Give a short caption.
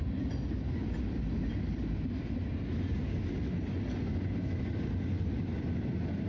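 Mixed freight train's cars, covered hoppers and flatcars, rolling steadily past, a loud continuous rumble of steel wheels on the rails.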